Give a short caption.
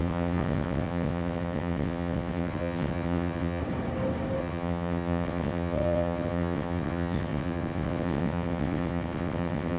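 Interior sound of a 1999 NovaBus RTS transit bus with a Cummins ISC inline-six diesel and a ZF Ecomat automatic transmission, the engine running steadily under the cabin's road noise.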